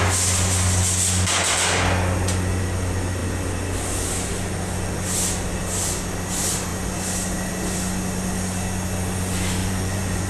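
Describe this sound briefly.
Gas burners hissing steadily over a constant low electric hum.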